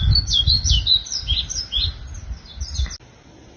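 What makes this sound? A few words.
dog, birds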